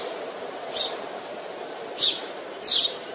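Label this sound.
birds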